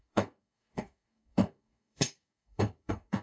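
Drumsticks striking in a slow, steady beat, about one hit every half-second, closing with three quicker strikes near the end.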